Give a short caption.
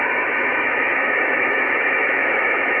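Icom IC-R8500 receiver in upper-sideband mode on the 2-metre band, giving a steady hiss of band noise as the tuning dial is turned.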